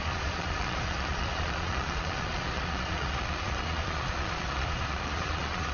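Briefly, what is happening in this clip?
Engine-driven portable flood pumps running steadily, with water rushing out of their discharge pipes.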